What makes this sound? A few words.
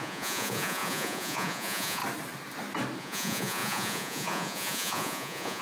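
filling machine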